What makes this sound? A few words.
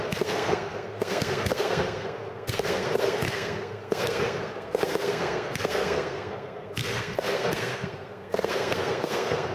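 fireworks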